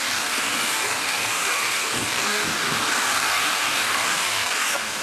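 Water gushing steadily from an outlet under a plastic grate and spraying into a shallow rocky pool, a continuous loud rushing hiss.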